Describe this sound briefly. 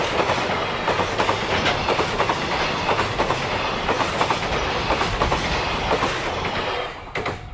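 A level-crossing warning bell rings in an even, pulsing tone.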